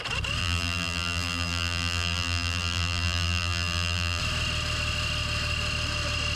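Starter motor cranking the 1999 Mercury SportJet 175XR2's V6 two-stroke engine with its spark plugs out, so it spins evenly without firing, for the timing light to be read at cranking speed. It kicks in with a clatter about a third of half a second in, then runs as a steady whine.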